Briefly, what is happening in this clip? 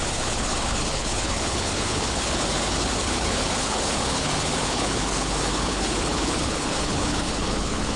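Steady noise of sunflower seed processing machinery running: the dehullers, vibrating screens and seed flowing through the line.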